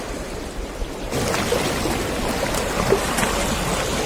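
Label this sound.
sea water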